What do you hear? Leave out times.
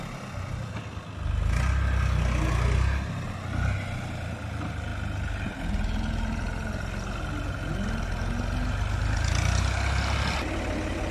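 Ghazi tractor's diesel engine running steadily under load while pulling a five-furrow plough.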